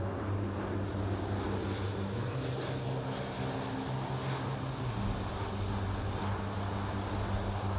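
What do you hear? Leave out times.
Jet engine noise from a Boeing 747 freighter on final approach to land: a steady, broad rushing sound with no sudden events.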